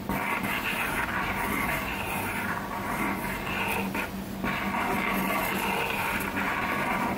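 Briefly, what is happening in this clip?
A thin stick drawn round through chiffon cake batter in an aluminium tube pan, making faint scraping swishes against the pan wall and centre tube, with a few light clicks. The stirring breaks up air pockets so the cake bakes without holes.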